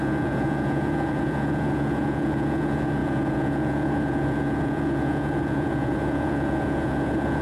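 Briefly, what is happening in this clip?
Rolls-Royce RB211 turbofan on a Boeing 757-200 in flight, heard inside the cabin beside the engine: a steady drone with a steady high whine over it.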